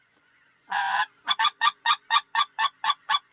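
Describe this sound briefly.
A hand-blown duck call working passing birds.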